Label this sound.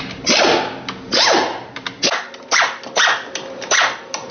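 air ratchet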